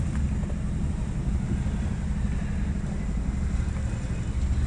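Steady low drone of a dive boat's engine running under way, with an even hiss of wind and water above it.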